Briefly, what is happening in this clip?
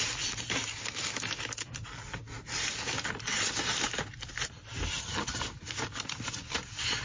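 Paper bag crinkling and rustling as plastic-sleeved photocards and packets are slid into it, a dense crisp crackle full of sharp little clicks.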